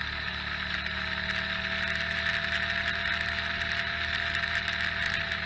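Motorcycle engine running steadily under way, mixed with rushing air and road noise. A faint steady whine joins about a second in and fades near the end.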